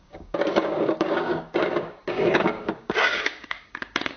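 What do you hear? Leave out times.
Irregular clacks and knocks of plastic and metal parts being handled and fitted into a 3D-printed boat hull.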